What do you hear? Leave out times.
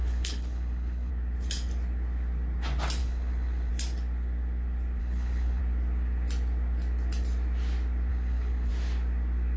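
Grooming scissors snipping through a dog's coat: about a dozen sharp single snips at irregular intervals, over a steady low hum.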